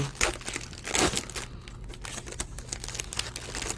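Foil trading-card pack wrappers crinkling and tearing as packs are opened by hand, in irregular rustles, loudest about a second in.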